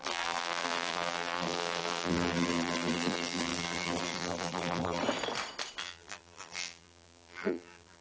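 A bathtub crashing through the floor: a long, loud crash of breaking and clattering debris, with a heavy thud about two seconds in. It dies away after about six seconds, leaving a few scattered knocks.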